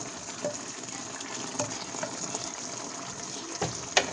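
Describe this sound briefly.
Fish and sauce simmering in a pan, a faint steady bubbling hiss.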